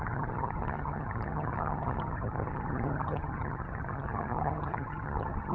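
River water rushing and gurgling steadily, with faint small splashes scattered through it.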